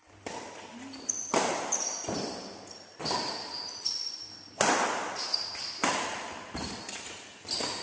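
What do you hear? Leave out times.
Badminton rackets hitting a shuttlecock in a singles rally.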